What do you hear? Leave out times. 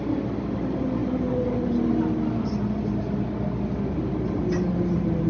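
MTR M-Train electric multiple unit heard from inside the carriage while running, with a steady low hum.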